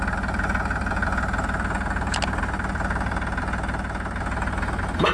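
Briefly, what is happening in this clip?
Diesel tractor engine running steadily at idle.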